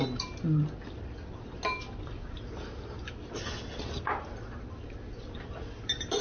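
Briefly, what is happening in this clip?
Metal chopsticks and spoons clinking against ceramic bowls and plates while eating: scattered light clicks.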